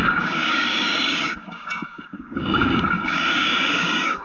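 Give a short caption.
A diver's breathing heard in the water.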